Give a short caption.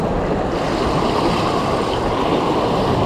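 Sea waves washing and surging against a rock shelf, with wind buffeting the microphone.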